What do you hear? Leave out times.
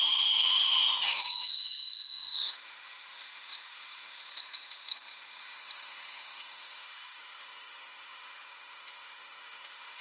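Shopsmith Mark V running with a steady high-pitched whine while the auger bit spins inside a hollow mortising chisel.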